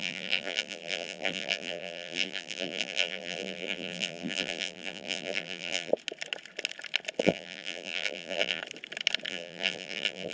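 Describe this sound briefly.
Underwater reef ambience: a dense, constant crackle of tiny clicks and pops, typical of snapping shrimp, with a few scattered lower knocks.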